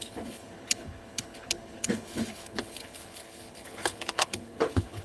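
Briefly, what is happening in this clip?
Handling noise from gloved hands turning a Sony E 18-135mm zoom lens and mirrorless camera body: irregular light clicks and knocks of plastic and metal, with several sharper, louder clicks among them.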